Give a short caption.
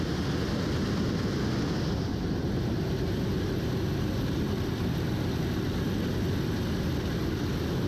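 John Deere S790 combine harvesting corn, heard close to its 12-row 712C corn head: a steady, loud mechanical noise of the running machine and its corn head taking in stalks.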